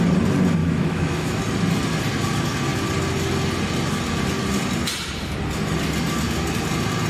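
Steady mechanical drone, like an engine or a shop machine running, with one short burst of hiss about four and a half seconds in.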